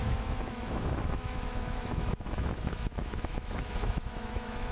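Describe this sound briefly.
DJI Phantom quadcopter's electric motors and propellers whining steadily in a hover, picked up by the GoPro on the drone itself, with propeller wash and wind rushing on the microphone. The pitch holds steady.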